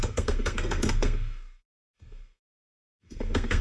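Typing on a computer keyboard: a fast run of keystrokes for about two seconds, then a single keystroke and a second or so of silence.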